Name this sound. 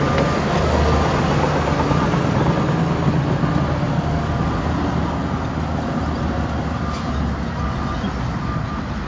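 heavy machinery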